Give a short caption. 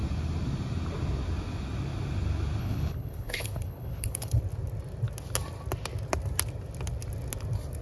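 A large aluminium pot of beef broth at a hard boil with a steady low rumble.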